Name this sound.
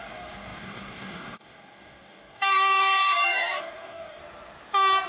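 train horn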